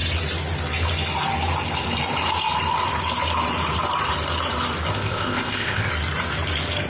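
Tender coconut water poured in a steady stream from a bottle into a glass mug over ice, lime and mint, the liquid splashing and gurgling as the glass fills.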